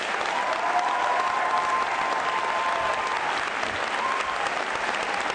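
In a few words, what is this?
applause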